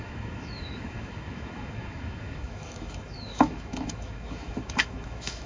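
Whole onions dropped one at a time from a wooden bowl into a large pot of simmering broth, landing with short sharp plops, three of them in the second half over a low steady background.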